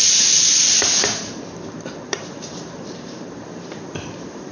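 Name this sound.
hiss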